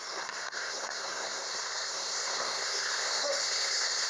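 Bacon sizzling in a cast-iron Dutch oven over a campfire, a steady frying hiss that grows louder from about two seconds in, as diced red onion goes into the hot fat near the end. A few light clicks sound in the first second.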